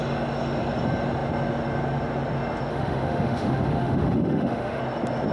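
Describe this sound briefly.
Metra F59PHI diesel locomotive and bilevel commuter cars pulling into the station and stopping, the engine running with a steady hum.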